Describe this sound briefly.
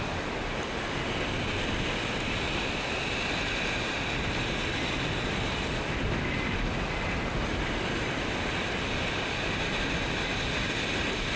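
Surf washing on a shingle beach with wind blowing over the microphone.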